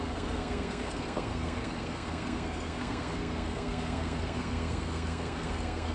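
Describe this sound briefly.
Thick cream sauce simmering in a frying pan on a gas stove, a steady hiss over a steady low hum.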